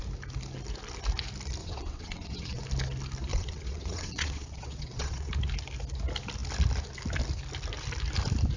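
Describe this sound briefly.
Bicycle tyres rolling over a gravel path: a continuous crunching, dense with small clicks and rattles, over an uneven low rumble.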